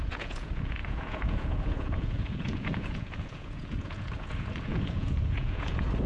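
Wind rumbling hard on a GoPro's microphone while a mountain bike rides a trail, with many scattered clicks and rattles from the tyres and the bike.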